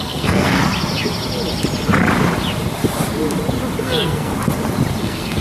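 A ridden dressage horse snorting twice, two short breathy blasts about a second and a half apart, over faint background chatter.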